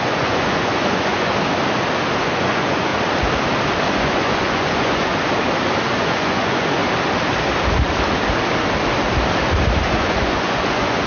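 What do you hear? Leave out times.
Shallow, fast-flowing river rushing over rocks: a steady wash of water noise.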